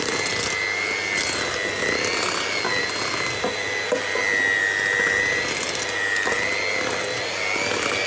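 Electric hand mixer running in stiff cookie dough in a stainless steel bowl. The motor gives a steady whine that wavers slightly in pitch as the beaters labour. Light clicks of the beaters against the bowl run through it, with one sharp knock about four seconds in.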